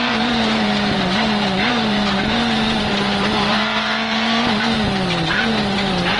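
Vauxhall Corsa kit car's Bill Falconer Engineering rally engine heard from inside the cabin under way. Its note holds steady, then dips and rises in a run of short swings, holds again, swings a few more times, and falls away near the end.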